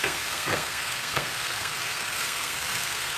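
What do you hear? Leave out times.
Vegetables stir-frying in a skillet: a steady sizzle, with a wooden spoon tossing them and knocking against the pan now and then.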